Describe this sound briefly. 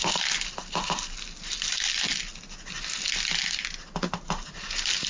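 Dry rolled oats being shaken out of a canister into a plastic measuring cup.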